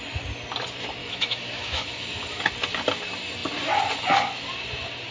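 Small cardboard box and paper packaging being handled: the box flap opened and paper rustling, with scattered light clicks and taps.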